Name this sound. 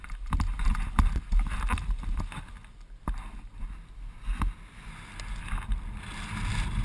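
wind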